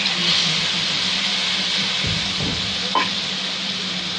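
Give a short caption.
Onion-and-spice masala in hot oil, with a little water just added, sizzling steadily in a metal pan over a steady low hum.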